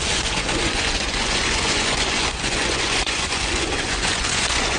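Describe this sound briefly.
Soft rustling and crinkling of something being handled.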